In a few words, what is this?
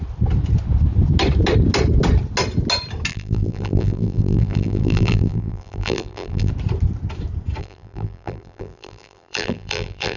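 hammer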